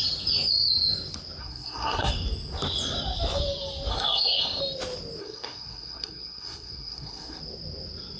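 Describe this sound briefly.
Small birds chirping and twittering in several short spells over a steady high-pitched insect trill, with a few scattered knocks.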